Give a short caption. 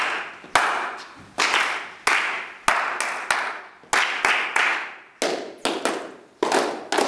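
Hand-clapping in short rhythmic phrases, one person clapping a pattern and a group clapping it back in turn, a dozen or so phrases. Each clap rings briefly in the hard-walled room.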